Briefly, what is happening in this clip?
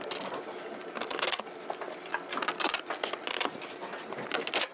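Plastic engine undertray of a Mk5 VW GTI being refitted from below: light plastic clatter and about five short bursts from a cordless driver running its screws in.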